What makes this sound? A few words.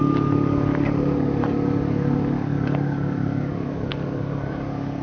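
vehicle engine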